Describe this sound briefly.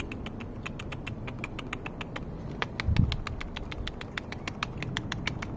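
A person clicking the tongue or smacking the lips to call a cat.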